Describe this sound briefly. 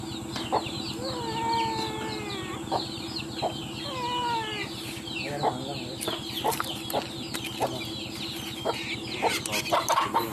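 Chickens clucking.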